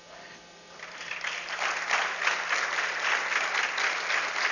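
Church congregation applauding. The clapping starts about a second in, builds quickly, then continues steadily.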